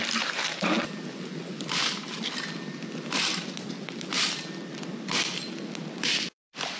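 Open wood fire crackling, with sharp pops of burning wood about once a second over a steady hiss of flames.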